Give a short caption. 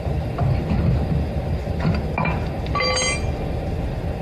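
Scattered metallic clicks and clinks of a wrench on a car wheel's lug nuts.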